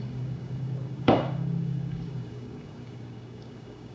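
A single sharp knock just over a second in, with a short ring after it: a glass soda bottle set down on a wooden table.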